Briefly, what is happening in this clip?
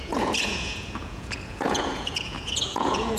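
Tennis rally on a hard court.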